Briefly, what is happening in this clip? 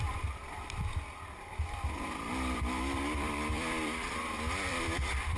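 Dirt bike engine revving up and falling back over and over as the bike climbs a rough, rocky trail, heard from a camera on the bike, with heavy low rumble and many short knocks from the bumpy ground.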